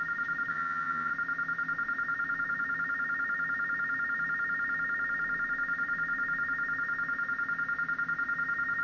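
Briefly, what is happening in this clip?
RTTY data signal from an NTX2 radio transmitter module driven by an Arduino, received on a Yaesu transceiver in USB mode and heard from its speaker: two steady tones a few hundred hertz apart, warbling rapidly as the data keys between them.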